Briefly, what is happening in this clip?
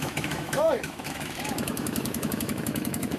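Longtail boat engine running with a rapid, even beat.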